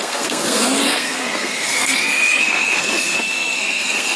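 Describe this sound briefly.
Sped-up audio of a bicycle ride beside city traffic: wind noise on the microphone and passing cars.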